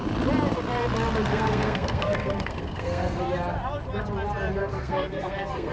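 Kawasaki KX500 500cc two-stroke single running steadily at low revs as the bike rolls slowly, with voices of people talking over it.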